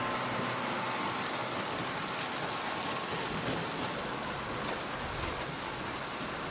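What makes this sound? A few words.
tractor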